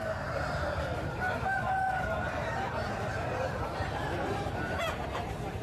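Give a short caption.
Gamecock roosters crowing at intervals over the steady hubbub of a crowded market.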